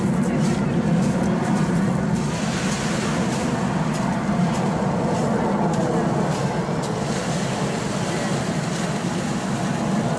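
Red Arrows BAE Hawk T1 jets flying overhead in formation, their turbofan engines giving a steady jet noise.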